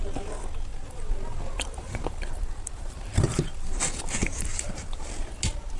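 Close-miked chewing and biting, with a few sharp clicks and crunches, loudest about halfway through and again near the end.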